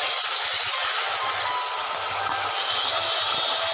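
Chopped onions sizzling in hot oil with cumin seeds and garlic in a stainless steel pot, stirred with a wooden spoon. The sizzle is loudest in the first second and eases a little after it. One sharp knock comes about two and a half seconds in.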